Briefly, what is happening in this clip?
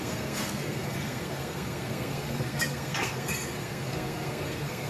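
Bread pakoras deep-frying in oil in a steel kadhai.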